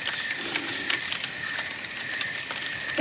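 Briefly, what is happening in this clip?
Night campfire ambience.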